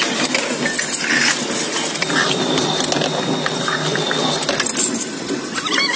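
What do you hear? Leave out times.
Workshop machinery running: a continuous clatter of rapid clicks and rattles over a thin, steady high whine, from a seaming machine rolling the lid onto a spin-on oil filter can.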